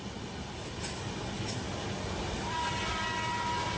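Steady rumble of a moving passenger train heard from on board. A train horn sounds with a steady multi-tone note for the last second or so.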